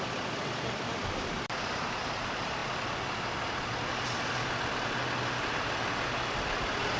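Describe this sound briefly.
A line of tow trucks driving past one after another: a steady blend of truck engines and tyre noise, with a low hum throughout and a few brief clicks.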